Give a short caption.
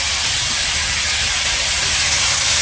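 Red chilies, garlic and chili paste sizzling steadily in hot oil in a frying pan.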